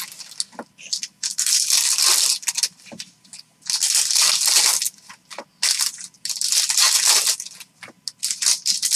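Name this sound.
card pack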